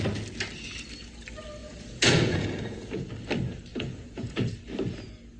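Footsteps on wooden floorboards, with one loud bang about one and a half seconds in.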